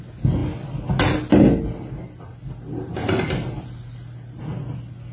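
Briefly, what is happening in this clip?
Separate knocks and clunks from handling a pressure cooker on a gas stove, as the cooker is set on the burner and the stove is lit.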